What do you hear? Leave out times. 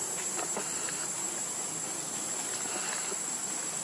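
Insects calling in a steady, unbroken high-pitched drone, with a few faint clicks scattered through it.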